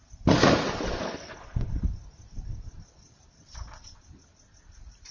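Crickets chirping in an even, rapid pulse, with a loud rushing burst about half a second in that fades over about a second, and a few dull low thumps after it.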